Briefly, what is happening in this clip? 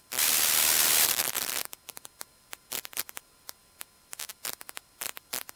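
Static on cockpit intercom audio.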